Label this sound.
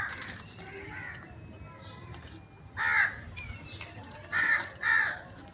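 crow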